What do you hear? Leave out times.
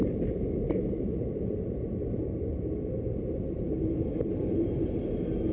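Freight train rolling slowly through a yard during shunting: a steady low rumble of the locomotive and wheels, with a few sharp clicks as the wheels cross rail joints or points.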